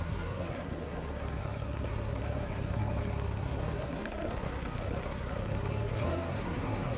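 JCB backhoe loader's diesel engine running steadily at low revs as the machine moves slowly, with one short knock about five and a half seconds in.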